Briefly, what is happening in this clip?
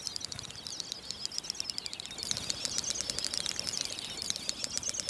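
Chorus of many male great snipes singing at their lek: overlapping rapid, high-pitched clicking and twittering songs.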